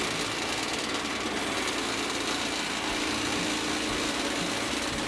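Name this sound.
sawmill engine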